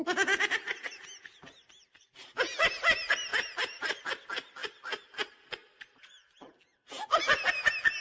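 Hearty human laughter in quick repeated 'ha' pulses, coming in three bouts with short breaks between them; the middle bout is the longest.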